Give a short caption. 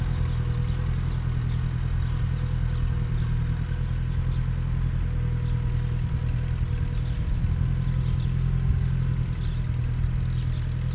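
1956 Case 300 tractor engine running steadily under load, pulling a moldboard plow through the ground.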